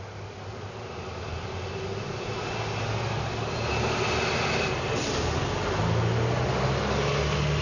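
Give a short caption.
City transit bus engine running as buses and cars move through traffic.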